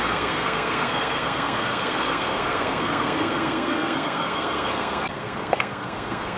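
Busy city street noise: a steady rumble and hiss of traffic with a faint wavering tone in it. The hiss drops away about four and a half seconds in, as the sound moves into an indoor entrance.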